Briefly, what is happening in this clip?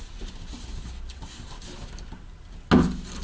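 Shrink-wrapped cardboard hobby boxes of trading cards being slid out of a cardboard case and set down.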